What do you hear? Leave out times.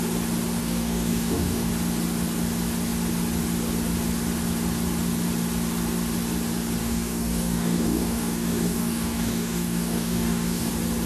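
Vehicle engine idling: a steady low hum with no change in speed.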